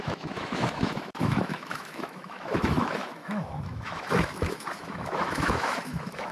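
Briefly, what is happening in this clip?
Waders stomping and kicking through a shallow pond skimmed with thin ice to break it up: irregular splashing and sloshing of water with broken ice.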